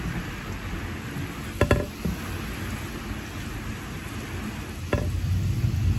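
Steady rain falling, with single drips landing every few seconds with a short ringing ping. From about four and a half seconds in, a low rumble of distant thunder swells up under the rain.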